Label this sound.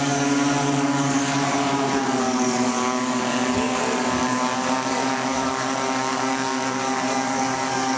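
model aircraft engine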